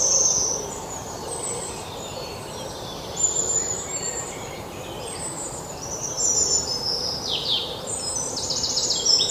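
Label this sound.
bird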